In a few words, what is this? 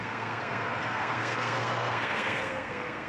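wet-road traffic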